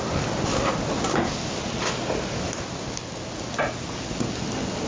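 A metal spoon scraping and clicking against a stainless steel mixing bowl while scooping out thick divinity candy, a handful of sharp clinks. Under it, a steady hiss of heavy rain.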